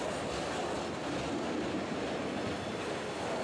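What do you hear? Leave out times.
Freight train cars (tank cars and covered hoppers) rolling past close by: a steady, loud rumble of steel wheels on rail, with a few clacks of wheels going over the track.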